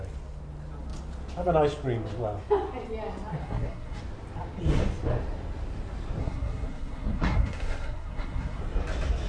Steam at Toddington Station, Gloucestershire, UK - Steam at Toddington Station
A general scene at this preserved steam line station. Recorded while sitting on the bench on the station platform. MixPre 6 II 2 x Sennheiser MKH 8020s + Rode NTG3.